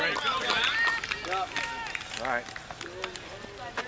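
Several voices of players and spectators calling out and chattering over one another, with no clear words.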